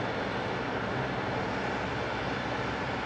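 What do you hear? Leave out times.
Kawasaki C-1 transport's two JT8D turbofan engines running at taxi power: a steady jet rumble and whine.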